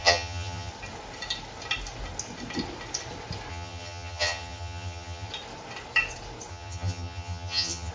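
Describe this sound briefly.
Metal kitchen tongs clinking against a pan and a ceramic plate while fried bitter gourds are lifted out and handled.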